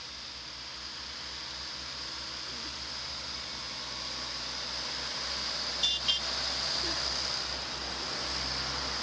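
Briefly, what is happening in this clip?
Farm tractors and a JCB Fastrac with flail mowers mounted, driving past in convoy.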